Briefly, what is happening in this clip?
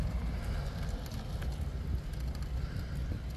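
Steady low wind rumble on the microphone from riding a bicycle, with light tyre and road noise.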